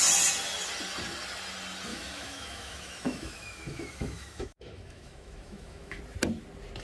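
A power tool starts loudly, then spins down with a slowly falling whine over a few seconds. A second burst of noise with a low rumble comes near the end.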